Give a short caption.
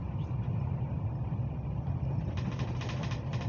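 Cabin noise inside a Hyundai Rotem HRCS2 electric train running at speed: a loud, steady low rumble from the running gear on the track, with a faint steady high tone above it. A few brief rustles or rattles cut in now and then.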